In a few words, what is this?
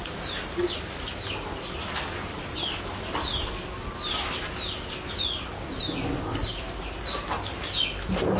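bird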